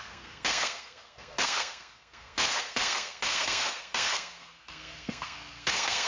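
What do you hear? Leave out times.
Handgun shots fired rapidly in quick pairs and strings during a practical-shooting stage run, many shots in all.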